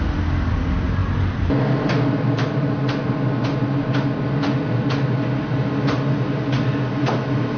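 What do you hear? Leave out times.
Street traffic noise with idling vehicles.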